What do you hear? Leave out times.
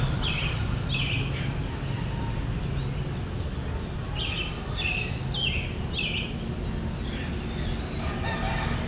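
Dawn birdsong over a town: small birds repeat short high calls in quick groups of three or four, with roosters crowing among them.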